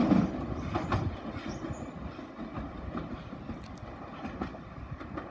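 Southern Class 377 Electrostar electric multiple unit pulling away along the track. Its running noise fades steadily as it moves off, with a few clicks from the wheels over the rails.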